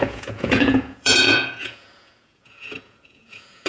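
Glass drip-coffee carafe being pulled from a coffee maker and handled: a clatter of knocks and clinks, then one ringing glass clink about a second in, followed by a few lighter knocks.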